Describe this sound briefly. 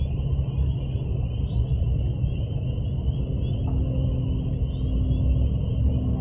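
Evening outdoor ambience: a steady high-pitched chorus of rapid pulsing calls over a continuous low rumble, with scattered short bird chirps.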